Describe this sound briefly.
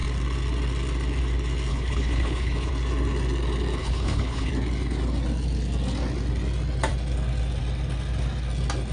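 Brazing torch flame burning steadily on the copper lines at a walk-in freezer evaporator's expansion valve, a constant low-heavy rushing noise.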